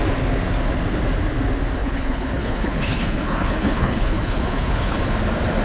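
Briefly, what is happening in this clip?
City street traffic: vehicle engines running with a steady low rumble.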